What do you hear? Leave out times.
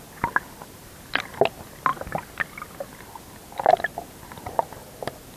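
Water lapping and gurgling against a camera held half in and half out of the sea surface, heard as scattered sharp clicks and small wet pops.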